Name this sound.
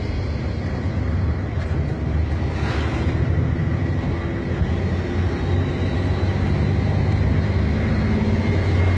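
bus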